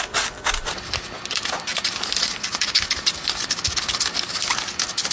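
Scissors cutting lengthwise through a paper Möbius strip: an irregular run of small, quick snips and clicks of the blades through the paper.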